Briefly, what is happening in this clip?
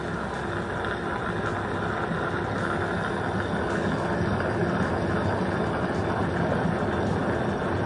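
Premier Wonder 1.5-litre tabletop wet grinder running, its stone rollers grinding batter in the rotating stainless steel drum: a steady motor hum under a grinding rumble.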